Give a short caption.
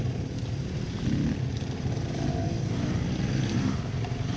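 Enduro dirt-bike engines idling in a queue, the engine sound swelling and easing off now and then, with voices in between.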